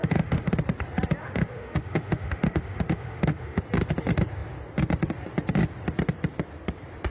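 A vedikkettu fireworks barrage: a rapid, unbroken run of firecracker bangs at ground level, several loud blasts every second.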